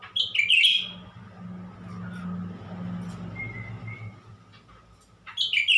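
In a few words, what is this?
leafbird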